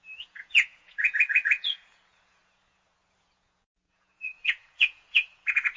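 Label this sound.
bird sound effect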